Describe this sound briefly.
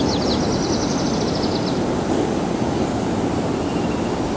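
Steady outdoor ambient noise, an even rush with no distinct events.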